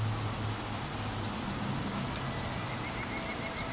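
A few short, high bird chirps over a low steady hum that fades after about a second, with a faint quick run of ticks near the end.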